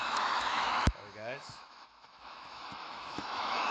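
Degen DE1103 shortwave receiver giving out static hiss on a weak shortwave signal. About a second in there is a sharp click, after which the hiss drops off and slowly creeps back up, as the receiver's telescopic antenna is being collapsed.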